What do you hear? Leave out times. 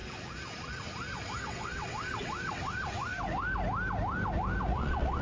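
Ambulance siren in a fast yelp.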